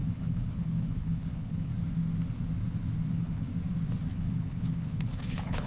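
Steady low room hum, with faint paper rustling near the end as a picture book's page is handled and turned.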